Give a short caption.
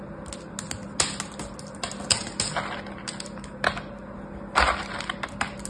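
Dried soap shavings snapped and crumbled between fingers.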